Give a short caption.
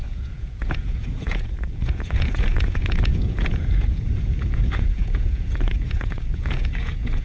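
Giant Full-E+ Pro electric mountain bike riding down a dirt singletrack: a steady low rumble from the tyres on the trail, with frequent clicks and rattles from the bike as it goes over bumps.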